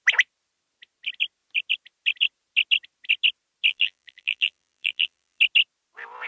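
Common quail calling: loud, sharp notes in pairs near the start and again near the end, with a fast run of softer, high, short paired notes in between and a brief rasping, nasal note about six seconds in.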